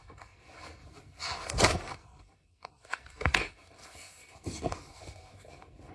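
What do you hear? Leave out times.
Rustling and brushing as a large hardcover picture book is handled and turned around close to the microphone, in several short bursts.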